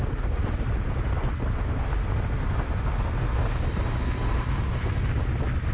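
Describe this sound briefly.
Heavy, steady wind rumble on the microphone of a Yamaha MT-09 motorcycle cruising at highway speed, with the bike's engine running under it.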